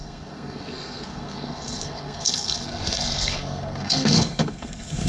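Small clinks and knocks of fishing tackle being handled in an aluminum jon boat, with a sharper double knock about four seconds in.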